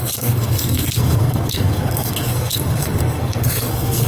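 Hand pruning shears snipping twigs and leaves: a series of sharp, irregularly spaced cuts with leaves rustling between them. A steady low hum runs underneath.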